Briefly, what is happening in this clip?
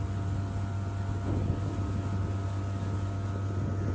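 Gheenoe's outboard motor running steadily at a constant speed with the boat under way, with wind noise on the microphone.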